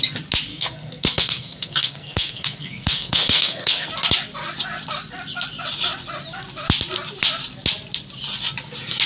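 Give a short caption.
Hands mixing a wet, spiced flour batter in a steel bowl.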